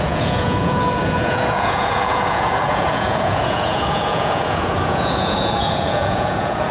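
Basketball being dribbled on a hardwood gym floor, with short squeaks of sneakers and voices in the hall.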